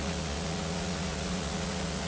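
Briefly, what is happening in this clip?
Steady electrical mains hum with a layer of hiss, unchanging throughout, with no game or crowd sound audible above it.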